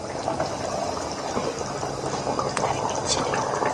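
Chicken curry gravy simmering in an open pan: a soft, steady bubbling with small scattered pops, the gravy left uncovered to boil down and thicken.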